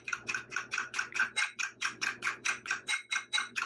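Metal fork whisking egg white and cornstarch in a glass bowl, the fork striking the glass in a fast steady rhythm of about six strokes a second, with a brief pause about three seconds in.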